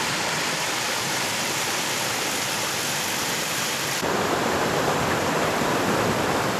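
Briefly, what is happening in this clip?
Muddy floodwater rushing through a drainage channel in heavy rain: a steady, continuous rush of churning water.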